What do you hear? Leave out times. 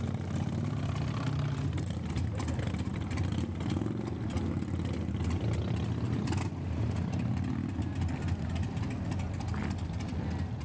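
A motorcycle engine running steadily, with a low continuous rumble.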